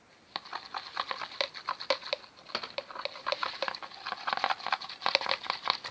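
A stirring stick mixing black paint into clear glue in a plastic bowl: a rapid, irregular run of sticky squelches and clicks, starting about half a second in.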